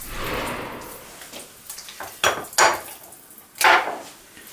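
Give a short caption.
Wet squelching of hands working under the raw skin of a whole turkey, rubbing wine and spices into the meat.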